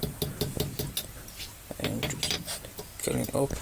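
Hand hammer striking car-spring steel on an anvil in a quick run of blows, about three a second, forging a small curl on the end of a bottle opener.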